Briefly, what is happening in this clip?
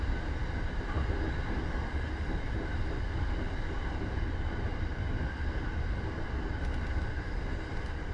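Electric commuter train running steadily at speed, heard from the driver's cab: a constant rumble of wheels on rail with a steady whine over it.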